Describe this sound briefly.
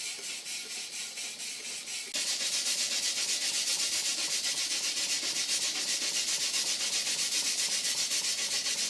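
Model single-cylinder horizontal mill steam engine running on live steam, its exhaust steam hissing in a fast, even beat: the engine is running smoothly and sweetly.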